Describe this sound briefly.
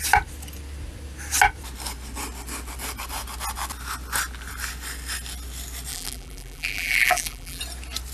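Chef's knife slicing vegetables on an end-grain wooden cutting board.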